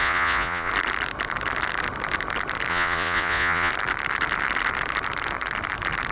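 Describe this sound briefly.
A 1/10 scale RC monster truck's motor and drivetrain whining as it drives over a dirt track, recorded by a camera mounted on the truck. The whine slowly rises in pitch, over dense crackling and rattling from the tyres and chassis on the rough ground.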